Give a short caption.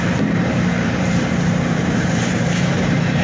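A steady low mechanical hum in the enclosure.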